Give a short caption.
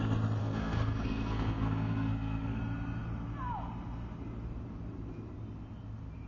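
A car driving past on the street.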